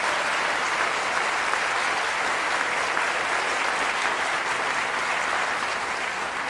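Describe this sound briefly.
The last held chord of a button accordion (bayan) and piano dies away.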